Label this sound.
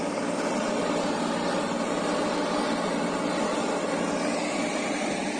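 tractor engine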